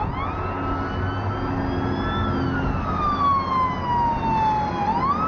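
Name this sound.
siren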